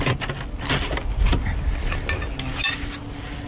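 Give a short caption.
Soffit panels being pushed and pried at by hand and with a metal hook tool: irregular clicks, knocks and light metallic rattles of the panels and trim.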